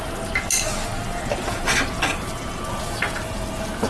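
Watery curry gravy simmering in a pan, a soft steady bubbling with a few faint ticks. One sharp click about a second in.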